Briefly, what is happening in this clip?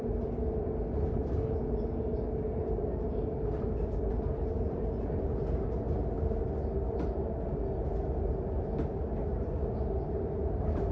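Inside the lower deck of a Scania K280UD double-decker bus at highway speed: its nine-litre five-cylinder diesel engine running steadily under a constant low droning hum, mixed with road and tyre rumble and a few light clicks.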